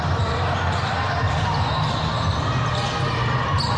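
Basketball game sounds in a gym: a ball bouncing on the court amid a steady wash of spectators' voices and floor noise, echoing in the large hall.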